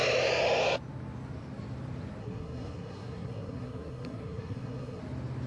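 Railpower genset locomotive's diesel running steadily, with a loud blast about a second long at the very start that begins and cuts off sharply.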